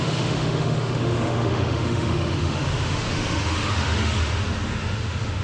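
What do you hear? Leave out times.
Small propeller plane flying low overhead, its engine drone growing louder and its pitch dropping as it passes.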